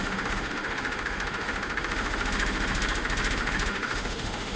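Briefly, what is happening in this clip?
A small motor or engine running steadily with a fast, rattly pulse, its tone shifting a couple of times.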